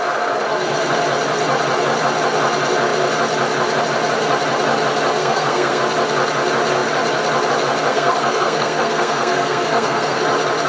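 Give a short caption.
SC2 mini lathe running steadily while turning a large aluminium workpiece.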